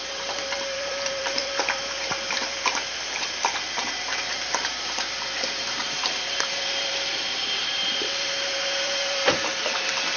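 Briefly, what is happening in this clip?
Kitten crunching dry cat kibble: many small, sharp, irregular crunches and clicks over a steady background hiss.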